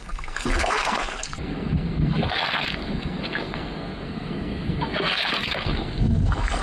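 Shallow seawater in a rocky tide pool sloshing and lapping, with a few brief splashes about a half, two and a half and five and a half seconds in.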